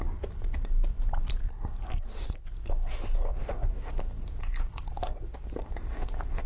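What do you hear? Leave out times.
Close-miked biting and chewing of foam ice: dense, irregular crunching and crackling throughout.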